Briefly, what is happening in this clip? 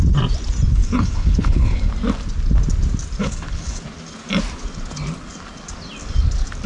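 Farm livestock sounds.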